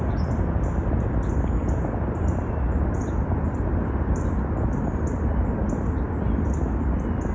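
Steady low rumble of wind buffeting the microphone, with short high chirps repeating about three times a second.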